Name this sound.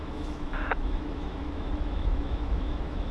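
freight train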